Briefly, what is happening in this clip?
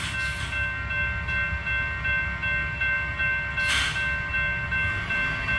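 Railroad crossing warning bell ringing steadily over the low rumble of the hi-rail crane truck's idling diesel engine.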